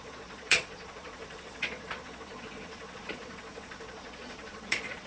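Sharp metallic clicks as a slotted metal end cap is fitted onto a turbomolecular pump's housing: one loud click about half a second in, a few fainter taps, and another sharp click near the end.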